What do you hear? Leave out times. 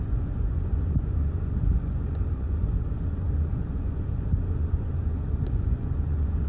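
Gusty thunderstorm outflow wind buffeting the car and the microphone: a steady low rumble with a few sudden thumps.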